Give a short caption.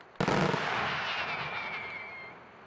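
Daytime aerial fireworks shells bursting overhead.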